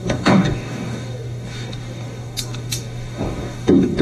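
Mostly near silence with a few faint clicks and two short light scrapes near the end, from a screwdriver driving the mounting screws into a refrigerator's plastic water filter housing.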